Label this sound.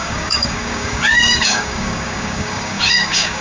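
cat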